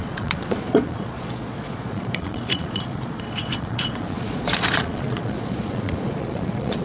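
Handling of a glass rum bottle and a stainless-steel travel mug on a wooden table: a sharp knock about half a second in, scattered light clicks, and a short scraping rattle about four and a half seconds in.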